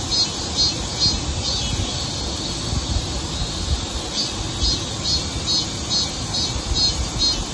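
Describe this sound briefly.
Cicadas singing.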